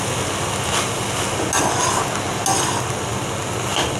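A spoon stirring rice and grated beetroot in a metal pan over a light sizzle, with four sharp clicks as the spoon knocks against the pan.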